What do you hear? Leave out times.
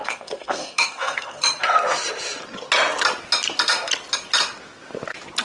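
Eating utensils clicking and clinking against bowls and plates during a meal, many light, irregular knocks.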